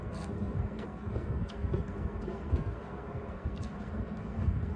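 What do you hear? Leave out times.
People eating rice mixed with dal with their fingers: wet squishing of rice kneaded by hand, chewing and mouth sounds, with a few light clicks, over a steady low hum.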